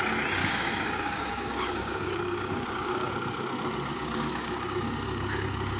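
Farm tractor's diesel engine running steadily as the tractor drives over sand, getting a little quieter as it moves away.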